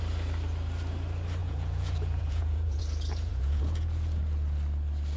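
A van's engine running close by, a steady low drone whose pitch shifts once about three and a half seconds in.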